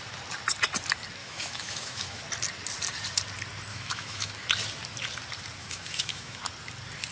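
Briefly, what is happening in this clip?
A macaque chewing and biting into rambutan-like hairy red fruit close to the microphone: irregular wet clicks and smacks scattered throughout. A steady low hum sits underneath.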